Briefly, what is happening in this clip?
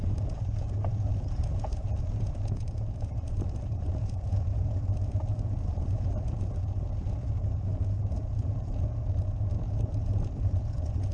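Road bike riding over cobblestones, heard through a camera mounted on the bike: a steady, heavy low rumble with a dense, continuous rattle from the shaking on the stones.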